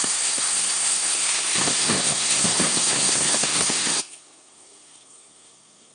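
Compressed air from a blow nozzle hissing loudly onto two spinning gears for about five seconds, cutting off suddenly. Afterwards a much fainter steady whir remains as the gears coast on their ball bearings.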